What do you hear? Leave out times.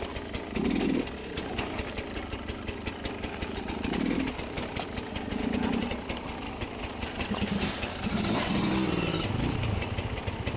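Enduro dirt bike engine being ridden hard, revving up and dropping back again and again with short throttle bursts, under a constant rough rattling noise.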